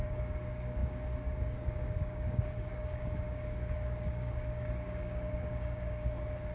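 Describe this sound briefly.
A boat's motor running steadily.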